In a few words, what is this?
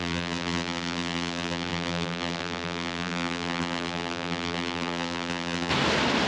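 rain and traffic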